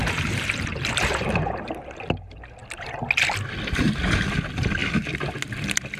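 Water rushing and splashing against a camera mounted low on a kitesurf board as it skims across the water, over a heavy low rumble. The noise eases briefly about two and a half seconds in, then returns.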